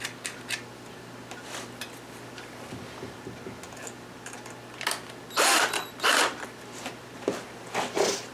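Cordless drill run in about five short bursts, starting about four and a half seconds in, after a few small metallic clicks of parts being handled.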